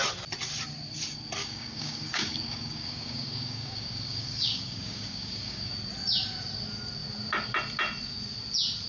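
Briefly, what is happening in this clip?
Steel mason's trowel scraping and clinking against wet cement mortar and concrete blocks, in repeated irregular strokes.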